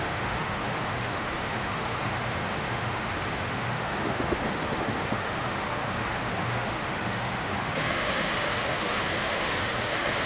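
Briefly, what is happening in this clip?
Rushing water of a rocky mountain creek, a steady hiss.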